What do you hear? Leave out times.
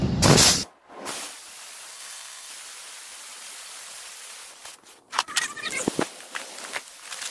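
Pressurised nitrogen hissing out of an air-conditioning system through the gauge manifold hoses, as the pressure-test charge is released before evacuation.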